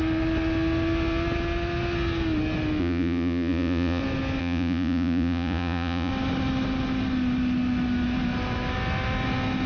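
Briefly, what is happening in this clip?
2017 BMW S1000RR inline-four sport bike engine, fitted with an Akrapovic exhaust, running hard at high revs on track. Its pitch is held high and climbs slowly.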